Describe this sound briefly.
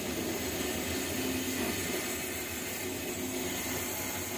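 Electric drum concrete mixer running steadily, its drum turning on the ring gear.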